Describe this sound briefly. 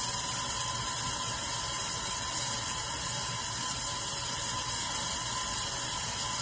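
Red electric fan running: a steady hum with a faint constant whine and the rush of moving air, unchanging throughout.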